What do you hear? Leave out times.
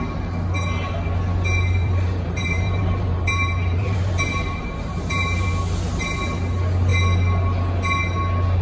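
NJ Transit commuter train arriving slowly cab-car first.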